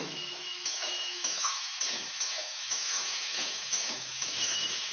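Boiled, pre-fried potato pieces sizzling in hot oil and spice paste in a metal kadai, with a steady hiss. A spatula scrapes and turns them in short strokes about twice a second.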